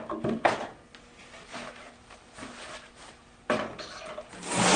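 Plywood panels knocking and scraping as the side panels of a collapsible brooder are pulled out of their base and leaned against other panels. Two sharp knocks at the start, another about three and a half seconds in, then a longer scrape near the end.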